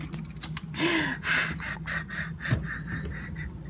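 A woman laughing breathily in a few short bursts, with gasping breaths between them.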